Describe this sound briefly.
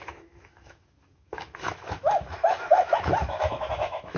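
A small dog playing with a plush toy.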